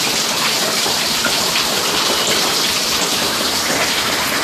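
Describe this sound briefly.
Steady rain falling, an even hiss, with a few sharper taps of drops.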